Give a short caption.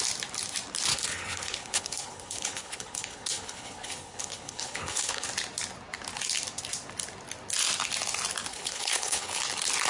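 A foil Pokémon trading-card booster pack crinkling and tearing open in the hands.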